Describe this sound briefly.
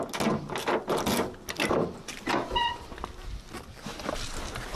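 Handling noise of a door and keys.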